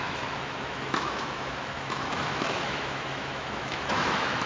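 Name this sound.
tennis ball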